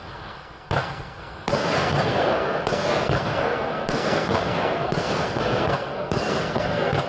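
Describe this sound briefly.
Evolution Fireworks 'Hellkalt' 19-shot fireworks battery firing.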